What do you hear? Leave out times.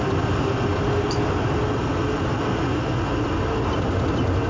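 Inside a rubber-tyred airport people-mover car running through a tunnel: a steady rumble of tyres and running gear.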